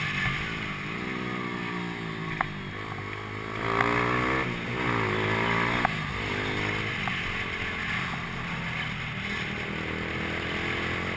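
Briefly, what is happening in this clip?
Motorcycle engines accelerating through the gears, the pitch rising and dropping again and again, over wind rush on the bike-mounted microphone.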